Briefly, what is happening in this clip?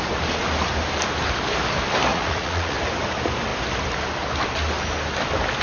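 Small sea waves washing against shoreline rocks in a steady wash, with a low, gusty rumble of wind on the microphone underneath.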